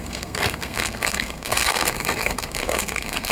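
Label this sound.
candy wrapper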